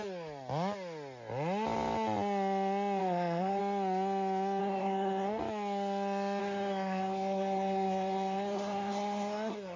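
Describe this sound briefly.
Large Stihl chainsaw bucking a shagbark hickory trunk.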